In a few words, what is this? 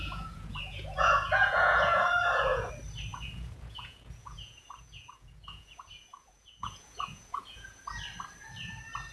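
rooster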